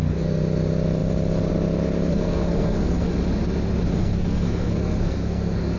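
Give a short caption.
2016 Yamaha MT-07's 689 cc parallel-twin engine, fitted with a Yoshimura exhaust, running steadily while riding.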